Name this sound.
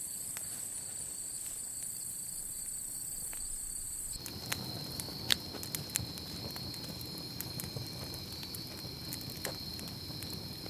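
insects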